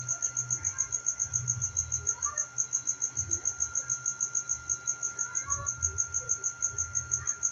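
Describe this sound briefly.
Crickets trilling steadily in the background: one continuous high-pitched trill with a quick, even pulse, under faint room noise.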